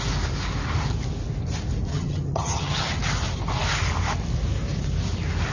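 Hands squeezing and kneading a wet, gritty sand-cement mix in a plastic tub: uneven gritty crunching and squishing, with a sharper crunch about halfway through.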